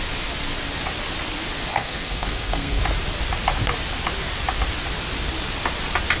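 Small, irregular clicks and ticks of a screwdriver working the screws out of a laptop's plastic bottom panel, with one sharper click about three and a half seconds in and a quick cluster near the end.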